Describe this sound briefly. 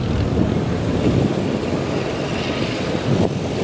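Engines of vintage cars, tractors and trucks running as they drive slowly past over grass, a steady low hum that changes abruptly a few times as one vehicle gives way to the next.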